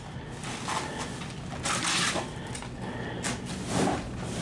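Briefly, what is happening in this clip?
Stiff paper wrapping crinkling and rustling as it is pulled off a rolled-up mattress.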